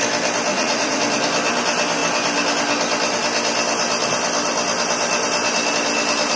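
A steady mechanical whir that does not change.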